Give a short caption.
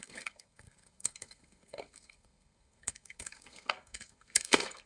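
Snap-off utility-knife blade cutting and scraping dry soap: crisp, crunchy crackling in irregular strokes with short pauses between them.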